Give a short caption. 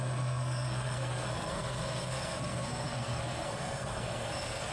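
Jet airliner taking off in the distance, heard through the terminal glass: a steady engine noise with a low hum that slowly fades as the plane rolls away and climbs out.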